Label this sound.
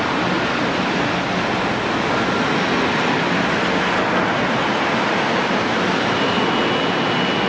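jet engine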